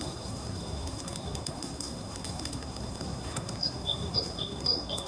The area here at the ''Stachel'' forest reserve can only be reached on foot. The hike leads across extensive meadows to the edge area between open country and the forest area where this recording was made. This field recording was recorded with a tree ear microphone setup. This extraordinary living space has always fascinated me. Now I am trying to make these unique moments audible for now and for the future of this very special place here in this protected area.
Bayern, Deutschland, 12 April 2022